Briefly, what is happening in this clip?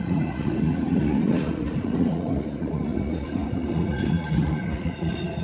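Loaded autorack freight cars rolling past at close range: a steady rumble and clatter of steel wheels on the rails, with a faint high wheel squeal coming and going.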